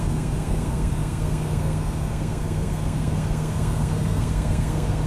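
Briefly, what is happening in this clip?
Single-engine light aircraft's piston engine and propeller running steadily in flight, heard from inside the cockpit as an even, low drone.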